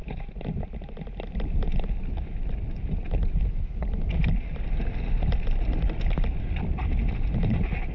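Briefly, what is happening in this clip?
Mountain bike riding fast down a rocky dirt trail, heard from a camera on the rider's full-face helmet: a steady low rumble of tyres and wind broken by frequent knocks and clatters of the bike over rocks.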